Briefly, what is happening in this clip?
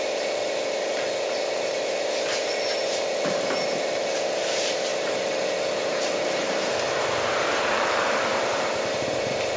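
A steady mechanical hum under intermittent rubbing and hissing noises of workshop work.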